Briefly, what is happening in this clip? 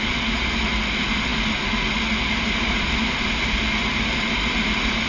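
Steady rush of air past a glider's canopy, heard inside the cockpit in gliding flight, with a faint even hum beneath it.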